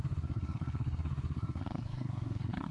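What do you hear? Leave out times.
Kawasaki Vulcan S 650's parallel-twin engine idling steadily through an aftermarket Arrow slip-on exhaust.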